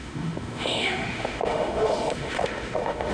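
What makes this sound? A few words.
knocks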